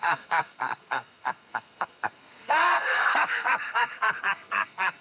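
A person laughing in a long fit: short pitched bursts about three or four a second, a louder, drawn-out laugh about two and a half seconds in, then more bursts and a shaky, drawn-out laugh near the end.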